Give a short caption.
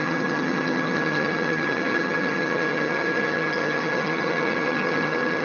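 Precision Matthews PM1440TL metal lathe running steadily, its motor and gearing giving a constant whine, while the table legs are drilled and tapped.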